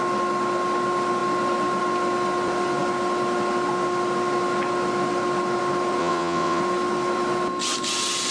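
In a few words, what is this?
power drill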